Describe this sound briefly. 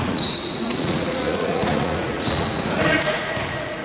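Indoor basketball game: a ball bouncing on the hardwood court, many short high-pitched sneaker squeaks, and players' voices calling out, all echoing in a large gym.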